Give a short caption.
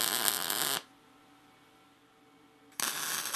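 MIG welding arc running a bead along a steel box seam.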